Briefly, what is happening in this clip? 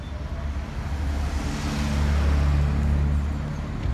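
Street traffic.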